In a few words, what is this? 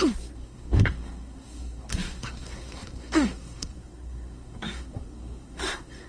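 thuds and gasps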